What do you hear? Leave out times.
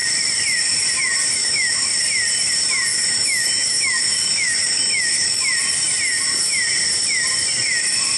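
Night-time insect chorus in the forest: a steady high buzzing drone.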